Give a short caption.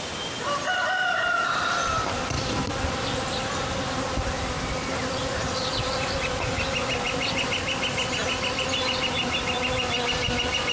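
Honeybees buzzing at the hive entrance, a faint steady hum.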